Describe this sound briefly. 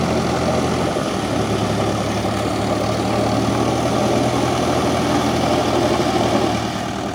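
Swaraj 855 FE tractor's three-cylinder diesel engine running steadily under load while it drives a rotavator through a flooded paddy field.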